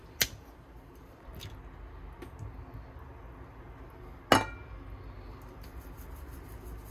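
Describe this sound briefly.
Metal kitchen scissors and a spoon clinking against a ceramic bowl while canned whelks and kimchi are cut and mixed: four sharp clinks.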